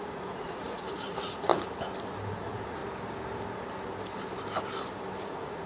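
Chef's knife slicing through a cooked ribeye, with a few faint taps of the blade on the wooden cutting board, the clearest about two seconds in. A steady faint high whine runs underneath.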